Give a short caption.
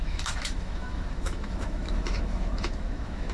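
Crisp cracking and crunching of a hard taco shell being bitten and chewed.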